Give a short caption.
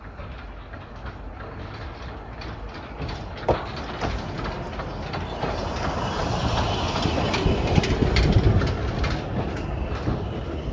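Small steam tank locomotive and a wooden passenger carriage rolling slowly past at close range, with wheels clicking over the rail joints.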